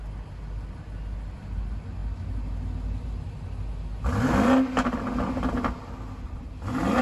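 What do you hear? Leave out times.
2020 BMW X6 M50i's twin-turbo 4.4-litre V8 exhaust, loud, idling steadily between about six quick throttle blips, each rev climbing sharply and dropping straight back to idle.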